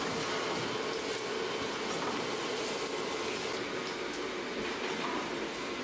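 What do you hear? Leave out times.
Fidia automatic brochure folding and gluing machine running, a steady mechanical clatter with a constant hum and many small clicks.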